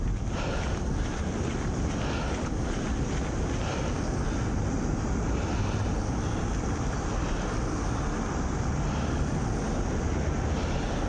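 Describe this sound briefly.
Wind buffeting the microphone of a camera on a moving bicycle, a steady low rumble mixed with road noise from riding over snow and slush.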